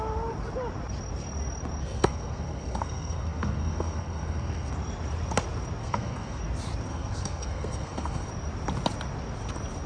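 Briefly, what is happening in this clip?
Tennis balls struck with rackets during a rally.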